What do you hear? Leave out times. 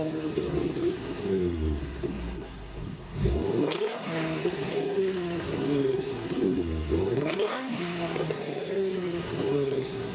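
Nissan 350Z's VQ35DE Rev Up V6 heard at the exhaust, breathing through a Motordyne XYZ Y-pipe and high-flow catalytic converter.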